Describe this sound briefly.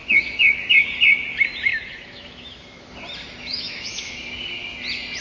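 Many small birds chirping in a busy, overlapping chatter.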